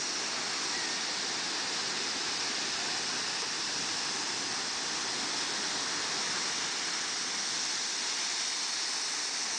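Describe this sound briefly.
Ocean surf breaking and washing up the beach: a steady, unbroken rush of water.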